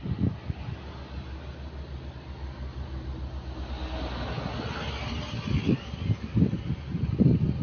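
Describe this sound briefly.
Mini excavator's diesel engine running under load.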